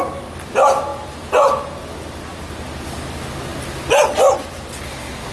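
Dog barking from inside a parked car: single barks about half a second in and again just under a second later, then two quick barks a little after three and a half seconds in.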